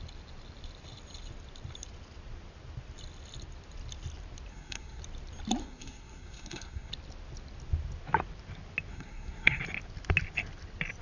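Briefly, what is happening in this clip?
Muffled underwater sound picked up by an action camera submerged in a lake.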